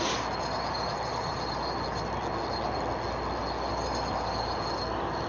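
Steady high-pitched chirring of insects such as crickets, with no breaks.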